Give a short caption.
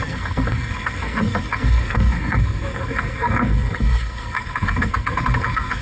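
Sailing yacht under way.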